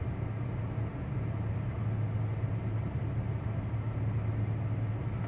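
Steady low hum inside the cabin of a 2016 Chrysler 300 with the car running: a constant drone that does not change in pitch or level.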